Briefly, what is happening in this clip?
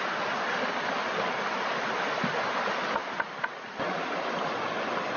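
River water rushing steadily over rocks.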